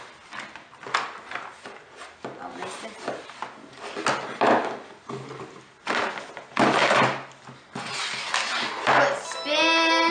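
Plastic toy pieces knocking and clattering on a tabletop, a series of sharp knocks with rustling between them.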